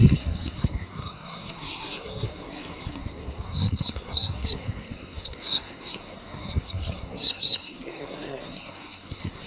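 Sheep bleating now and then, with birds chirping in short bursts and a low, gusty rumble of wind on the microphone.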